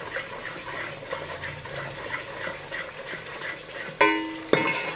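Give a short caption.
A metal spoon stirs and scrapes through masala and yogurt frying in an aluminium pot, over a continuous sizzle, with the spoon's strokes coming in a steady rhythm.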